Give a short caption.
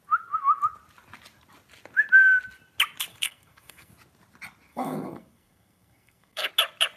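Small Lhasa Apso dogs on a tiled floor: several short, high whistling calls.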